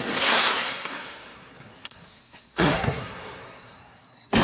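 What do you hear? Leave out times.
Consumer 1.75-inch double-break artillery shells (Sunwing 'Invasion Begins') fired one after another.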